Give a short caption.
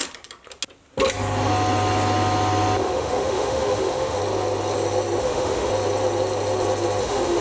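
Light clicks and a few clattering knocks as small metal parts and the lathe's way cover are handled.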